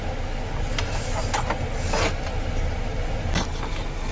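A few light clicks and scrapes of a small tool working at a diesel heater's glow plug, over a steady low rumble.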